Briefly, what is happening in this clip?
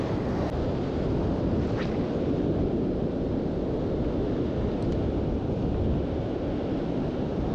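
Steady rush of surf breaking on a sandy beach, with wind buffeting the action camera's microphone.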